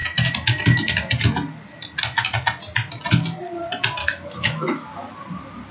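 Computer keyboard being typed on: quick runs of keystrokes in a few bursts, stopping about four and a half seconds in.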